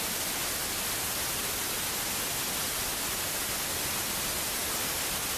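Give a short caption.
White noise test signal: a steady, loud hiss containing all frequencies at the same level.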